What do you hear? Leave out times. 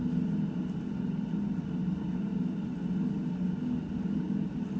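Domestic cat purring steadily, a continuous low rumble, while it is scratched under the chin.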